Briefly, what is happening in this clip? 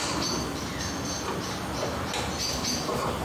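Hand tools clicking and tapping against metal while small 6 mm bolts are screwed into a bonnet-pin bracket: irregular sharp clicks, some in quick runs.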